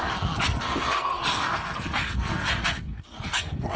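Small terrier-type dogs whining and yipping as they jump and tug at a snow-covered branch, with repeated sharp rustles and snaps of twigs.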